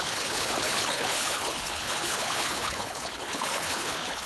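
Water sloshing and splashing around a person's legs as he wades barefoot through a shallow, clear river, a steady rushing noise.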